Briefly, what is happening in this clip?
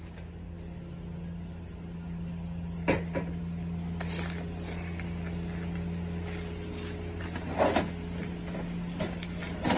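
Scattered knocks and clatter from wooden door panels and tools being handled in the back of a van.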